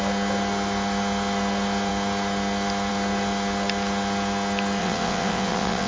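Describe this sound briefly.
Steady electrical hum on one low pitch with several overtones, unchanging throughout.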